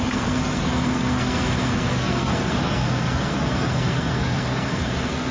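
Sydney Trains Waratah electric train creeping slowly along the platform under its own power, giving a steady low hum.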